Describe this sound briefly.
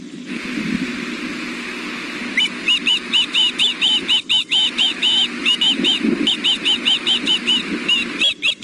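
Juvenile ospreys food-calling (begging for food).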